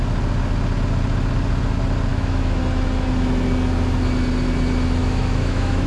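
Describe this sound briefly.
Diesel excavator engine running steadily while the boom is worked on hydraulics.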